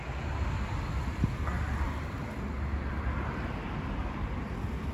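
Road traffic on a city street: a steady hum of car noise with a low rumble, swelling as a car passes about two seconds in.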